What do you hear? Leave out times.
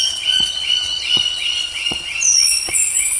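A forest bird calling a long run of quick, repeated, slightly falling notes, with two higher down-slurred whistles among them.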